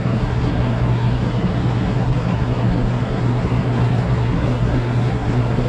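Electric fan running with a steady low hum and an even rush of air.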